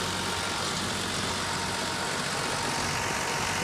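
John Deere 5310 tractor's three-cylinder diesel engine running steadily at low revs, an even chugging with no change in speed.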